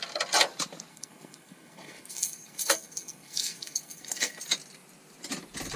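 Irregular clicks, taps and light jingling rattles from dashboard trim parts and small hardware being handled and fitted.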